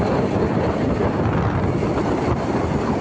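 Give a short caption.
Wind rushing over the microphone and road noise while riding along a busy road, with passing traffic.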